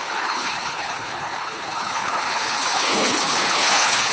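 Steady rushing noise of a car driving at highway speed: road and wind noise, with a brief swell about three seconds in.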